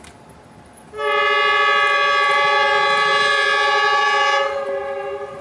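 Dongfeng 4DK diesel locomotive sounding its horn: one long, loud blast of several tones together, starting about a second in, held for about three and a half seconds, then dropping away to a fainter tail.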